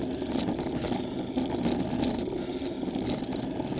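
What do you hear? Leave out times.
Road bike climbing slowly up a steep grade: steady tyre and drivetrain noise picked up through a handlebar-mounted camera.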